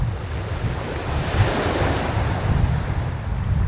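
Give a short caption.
Small sea waves breaking and washing up a shelly sand beach.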